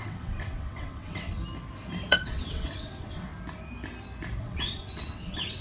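Small birds chirping with short, high calls throughout. About two seconds in there is a single sharp clink, the loudest sound.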